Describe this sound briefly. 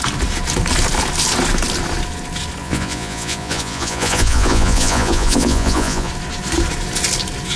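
Water-soaked gym chalk blocks crumbling and crunching as gloved hands squeeze and break them, a busy crackle of small snaps and clicks. The loudest crush.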